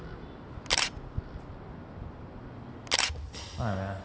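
Two sharp clicks, one about a second in and one about three seconds in, over quiet room tone.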